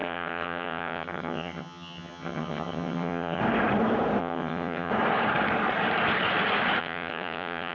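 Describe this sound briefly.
Steady rolling rumble and clatter of a garden-scale model train running over its track, heard from a camera riding on the train.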